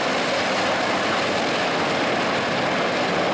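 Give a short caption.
Sikorsky CH-53 heavy-lift helicopter flying low just after lift-off: a loud, steady rotor and turbine engine noise.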